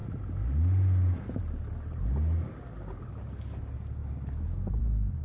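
Off-road 4x4's engine running at idle with a low rumble, revved up briefly three times: about a second in, about two and a half seconds in and near the end.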